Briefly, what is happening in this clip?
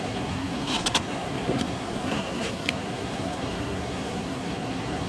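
Knife cutting and scraping along eels on a wooden cutting board during filleting: short scraping strokes and scattered sharp taps of the blade on the wood, over a steady hum.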